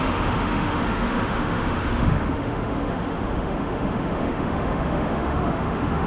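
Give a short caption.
City street traffic.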